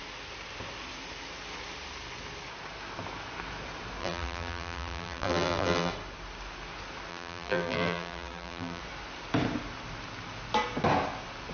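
Wooden spatula stirring vegetables in a frying pan, knocking sharply against the pan several times, some in quick pairs, from about halfway in. Under it runs a faint steady sizzle of the vegetables frying.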